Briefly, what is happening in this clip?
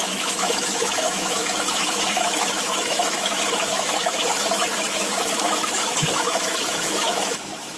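Running water of a mountain stream trickling and splashing over boulders, heard in several edited takes that change loudness abruptly.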